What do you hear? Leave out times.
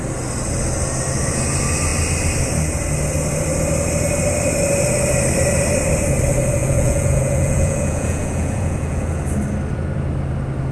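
Volksbus 18.280 OT city bus engine running under way, heard from inside the passenger cabin.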